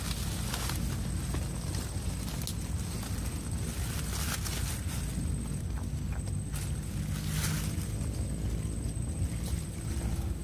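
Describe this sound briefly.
Thin plastic bag crinkling and rustling now and then as small fish are handled and put into it, over a steady low rumble.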